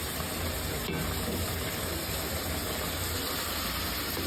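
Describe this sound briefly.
Kakiya fish pieces and onion masala sizzling steadily in an aluminium pot.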